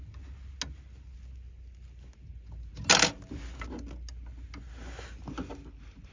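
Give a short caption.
Small clicks and taps as a metal spring retaining clip and the plastic Y-strainer water filter housing of a heat pump are handled and refitted.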